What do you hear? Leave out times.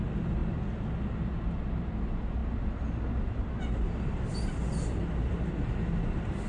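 NJ Transit commuter train running by at close range: a steady rumble with a low hum underneath.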